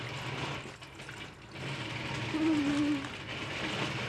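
Windscreen washer fluid being poured from a bottle into a car's empty washer reservoir: a steady stream of liquid that falters briefly about a second in and then runs on.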